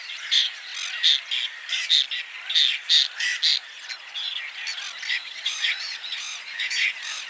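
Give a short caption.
Whiskered terns calling in the breeding season.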